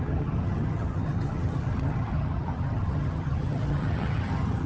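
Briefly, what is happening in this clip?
Vehicle and road noise.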